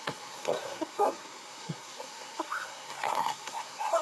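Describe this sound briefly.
Chinese Crested puppies play-fighting, giving many short high yips and whines, most of them falling in pitch, with a few light knocks from their scuffling.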